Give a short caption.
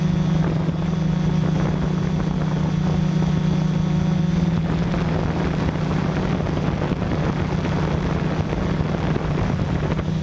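Camera drone's electric motors and propellers buzzing in flight, heard from on board, with wind rushing over the microphone.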